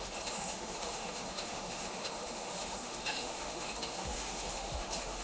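Aquarium water running steadily, with a few soft low thumps in the second half.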